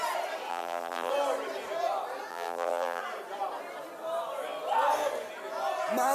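A congregation's voices overlapping: several people speaking and calling out at once, with no one voice clear.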